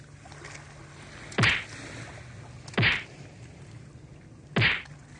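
About four quick whooshing swishes, each sweeping down in pitch, as toy cars are tossed one after another through the air. A brief click comes just after the start.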